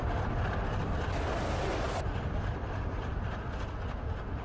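Train rumbling, a steady low noise that slowly fades, with a short hiss about one and a half seconds in.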